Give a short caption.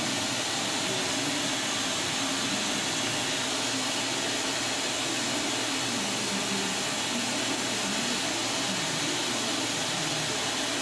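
Steady mechanical whirring and hissing of a Doosan DNM-400 CNC vertical machining center standing powered up, with no sudden changes.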